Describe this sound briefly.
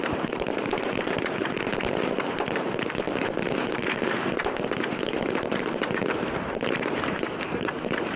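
Many pistols firing along a firing line, shots overlapping in a dense, continuous crackle that starts abruptly right at the outset and runs on without pause.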